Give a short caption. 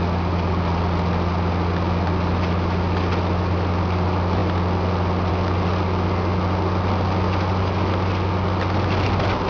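Truck engine running steadily at road speed, with wind and road noise rushing past.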